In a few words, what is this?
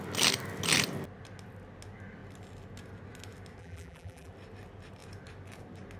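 food crunching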